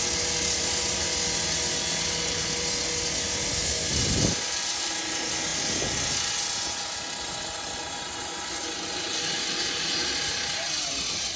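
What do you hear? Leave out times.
Power saw cutting through the heavy metal top of a garbage truck's body: a steady, high grinding hiss over a whining motor tone.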